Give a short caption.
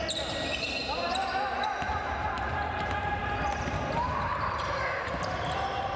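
Basketball game sound in a large gym hall: a ball bouncing on the hardwood court, shoes squeaking and voices calling out.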